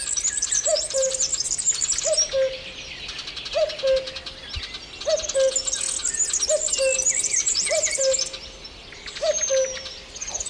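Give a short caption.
Birdsong.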